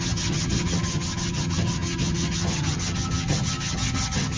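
A handheld sanding block rubbing sandpaper over the edge of a plywood piece in fast, even back-and-forth strokes.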